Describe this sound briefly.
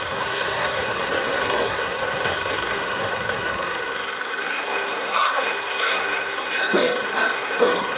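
Lionel O gauge steam locomotive sound.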